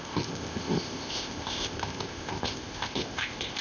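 French bulldog biting and chewing a raw meat patty off a plate, a run of small irregular clicks and smacks with a sharper click about three seconds in.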